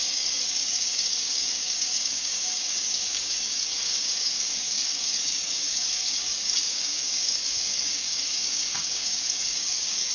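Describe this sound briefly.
Water running steadily from a kitchen faucet into a stainless-steel sink, splashing over shampooed hair as it is scrubbed and rinsed under the stream.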